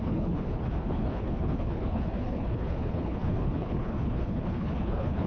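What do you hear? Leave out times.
A Mercury 25 hp tiller outboard running steadily at planing speed on a 14 ft aluminium jon boat, mixed with wind on the microphone and water rushing past the hull.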